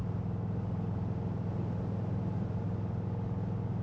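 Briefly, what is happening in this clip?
Yamaha V-Star 1300's V-twin engine running at a steady cruising speed, with an even drone that holds its pitch throughout.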